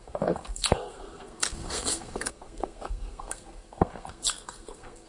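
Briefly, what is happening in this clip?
Close-up mukbang eating sounds: a person slurping and chewing saucy fried instant noodles, in irregular wet mouth noises that go on throughout.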